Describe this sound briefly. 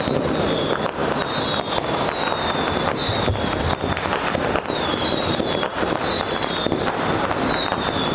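Many fireworks going off at once all around: continuous overlapping bangs and crackles of rockets and firecrackers, with a wavering high whistle running through.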